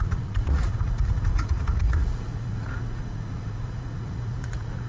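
Computer keyboard typing, a quick run of keystrokes for about two seconds, then a couple of faint clicks near the end, over a low steady hum.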